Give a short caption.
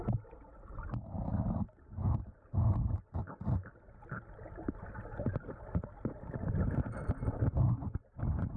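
Muffled gurgling and rushing of creek water heard through a camera held underwater, with irregular knocks and brief dips in level.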